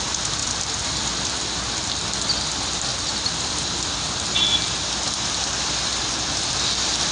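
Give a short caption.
Heavy rain pouring onto wet paving and a road, a steady dense hiss.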